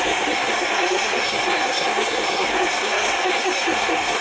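Small electric motor and gearbox of a battery-powered toy train whirring steadily, with faint light ticks about twice a second.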